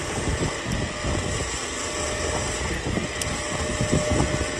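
Wind buffeting the microphone in uneven gusts over the steady rush of water and engine noise of a boat under way at sea.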